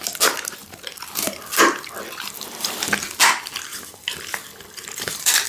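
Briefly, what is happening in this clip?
Pit bull chewing and gnawing a strip of raw meat held close to the microphone: irregular clicks of teeth and smacks of the jaws, with no steady rhythm.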